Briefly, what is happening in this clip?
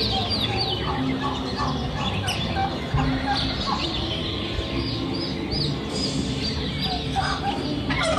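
Many wild birds chirping and calling.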